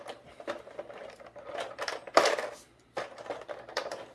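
Small plastic action-figure hand parts clicking and rattling in a hard plastic blister tray as they are picked out, in a run of quick light clicks with one louder clatter about halfway through.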